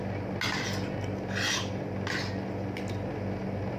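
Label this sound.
cutlery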